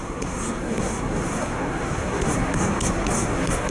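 Chalk writing on a blackboard: a run of scratchy strokes and short sharp taps as a line of symbols is written.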